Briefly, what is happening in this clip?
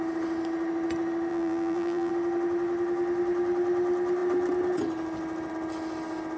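Small electric pitching machine's motor humming steadily.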